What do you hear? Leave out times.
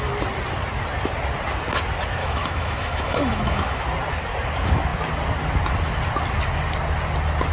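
Tennis ball struck during a rally.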